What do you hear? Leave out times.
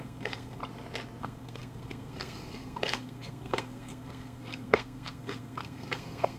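Close-miked eating: a mouth chewing crunchy food.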